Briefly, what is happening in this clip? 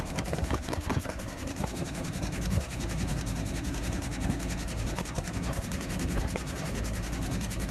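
Bell UH-1 Huey helicopter in flight, its turbine and rotor running steadily, heard from the open cabin door, with irregular gusts of wind noise buffeting the microphone.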